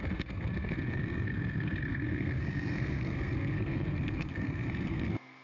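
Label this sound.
RC truck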